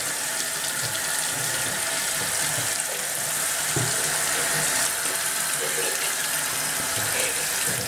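Water running steadily into a bathtub as a dog is rinsed and washed, an even rushing hiss with a few soft low bumps of handling.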